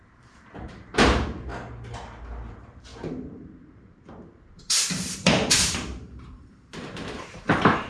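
Aluminium aircraft parts being handled and fitted into a sheet-metal fuselage: about four loud metallic clanks and thumps, with quieter scraping and rustling between them.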